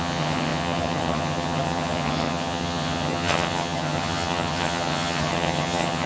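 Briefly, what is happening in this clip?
Liebherr R974B crawler excavator at work: its diesel engine runs steadily under load as the bucket digs into and lifts broken rock, with a few knocks of rock striking the steel bucket.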